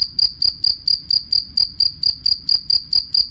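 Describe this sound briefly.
Male two-spotted field cricket (jangkrik kalung, Gryllus bimaculatus) calling, its wings raised to sing.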